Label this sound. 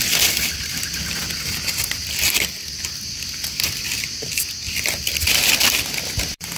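dry leaves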